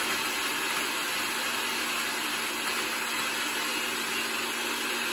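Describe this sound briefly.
Countertop blender running steadily with an even hum, blending papaya, evaporated milk and ice into a smoothie.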